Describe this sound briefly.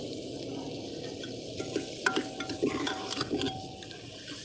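Onion-tomato masala sizzling steadily in desi ghee in an aluminium pot.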